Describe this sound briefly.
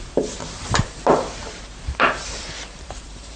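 Small rolling pin rolling modelling paste out thin on a board: a soft rubbing with several light knocks and taps as the pin is set down and pressed.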